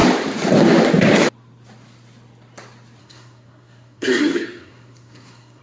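Tablecloth yanked off a table along with what is on it: a loud rustling clatter with several sharp knocks, cut off abruptly about a second in. A short throaty, cough-like noise follows about four seconds in.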